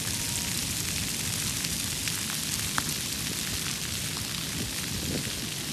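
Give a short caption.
Splash pad ground jets spraying, with water pattering down on the wet pavement: a steady hiss with small ticks of drops.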